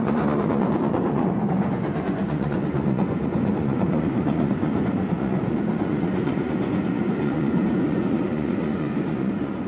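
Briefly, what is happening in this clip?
GWR Castle class four-cylinder 4-6-0 steam locomotive passing at speed with a train of coaches, its exhaust beating fast.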